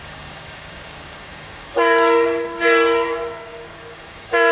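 Diesel freight locomotive sounding its multi-tone horn three times: two blasts about a second long back to back, then a third near the end, over a low steady engine rumble. The horn is a warning as the train approaches a level crossing.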